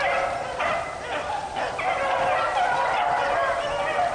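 A pack of beagles baying together, many overlapping voices in a continuous chorus: the hounds in full cry running a rabbit.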